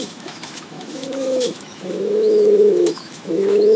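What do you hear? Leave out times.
Domestic pigeons cooing.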